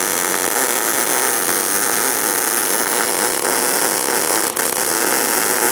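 MIG welding arc from an ESAB Rebel running .030 wire at about 16.5 volts on 1/8-inch carbon steel plate: a steady crackling hiss as a single bead is laid along an outside corner joint. At these settings the wire runs in short-circuit transfer, which gives the even frying crackle.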